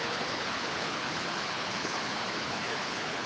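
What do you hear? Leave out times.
Gibbon Falls, a waterfall on the Gibbon River, rushing in a steady roar of falling white water.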